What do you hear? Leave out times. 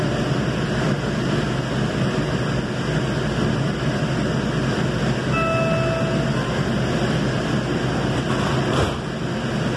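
Valley Metro light rail train running, heard from inside the car: a steady rolling noise from the wheels and track.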